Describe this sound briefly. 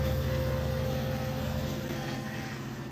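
A departing passenger train with an EMD DM30AC diesel locomotive trailing: a steady low engine drone with wheel and rail noise, fading gradually as the train pulls away.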